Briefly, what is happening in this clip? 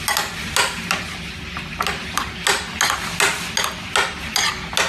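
Metal spoon clinking against a ceramic bowl while stirring ketchup into mayonnaise.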